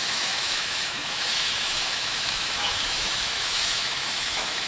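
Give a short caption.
New York strip steak sizzling steadily on a hot Blackstone flat-top griddle.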